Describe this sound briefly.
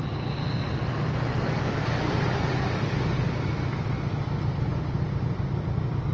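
A motor vehicle running steadily.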